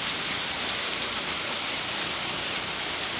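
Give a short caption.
Steady hiss of falling, splashing water, with scattered light ticks of drops.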